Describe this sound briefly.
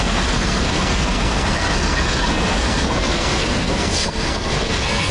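Freight train cars rolling past close by: a steady, loud noise of steel wheels running on the rails.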